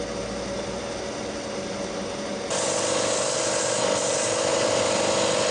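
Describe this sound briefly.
Milling machine running steadily as a countersink cutter chamfers a hole in a metal part held in the vise.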